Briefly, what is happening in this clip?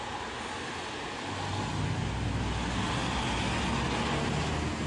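Street traffic.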